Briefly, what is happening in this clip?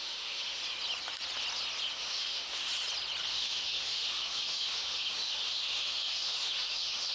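A flock of sparrows chirping together: a dense, continuous chatter of many short overlapping chirps.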